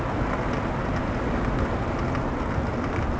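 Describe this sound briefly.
Steady noise of car traffic driving alongside on a busy multi-lane road, heard from a moving bicycle.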